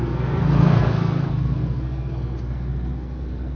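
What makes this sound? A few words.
vehicle engine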